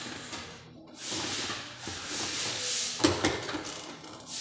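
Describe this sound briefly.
A long straightedge rasps back and forth across a plaster of Paris ceiling, scraping and levelling the plaster in repeated strokes.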